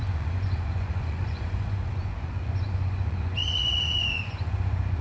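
Diesel locomotive engine running with a low, steady rumble as the passenger train it heads rolls slowly in. About three and a half seconds in, a single high whistle sounds for about a second.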